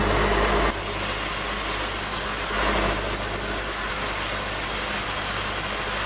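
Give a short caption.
Band saw running steadily and cutting planks.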